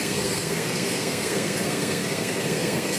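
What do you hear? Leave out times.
Covered freight wagons of a long goods train rolling past at speed, a steady rumble and rattle with the clickety-clack of wheels over rail joints.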